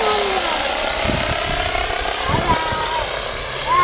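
Electric RC helicopter (FunCopter V2) in flight overhead: a steady motor and rotor whine that rises slightly in pitch midway. Two short low rumbles come about a second and two and a half seconds in.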